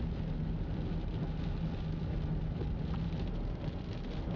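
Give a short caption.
Steady road noise inside a moving car on wet pavement: tyres hissing on the wet road over a constant engine and drivetrain hum, with the windshield wipers running.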